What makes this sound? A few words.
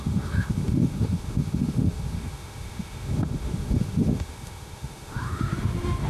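footsteps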